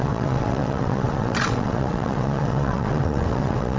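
Steady low room noise with a single camera shutter click about one and a half seconds in.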